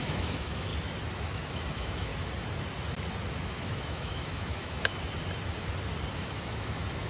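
Steady outdoor riverside noise with a faint, steady high insect tone. Two short sharp clicks come about four and a half seconds in and again near the end.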